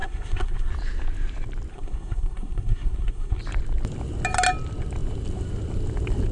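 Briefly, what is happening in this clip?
Wind buffeting the microphone as a loud, uneven low rumble, over small clicks and scrapes of a metal spoon scooping tuna out of a can into a cooking pot.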